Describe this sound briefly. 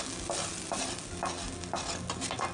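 Spoon scraping cooked masala into an aluminium pressure cooker and stirring it in with the vegetables: scattered clinks and scrapes against the metal pot.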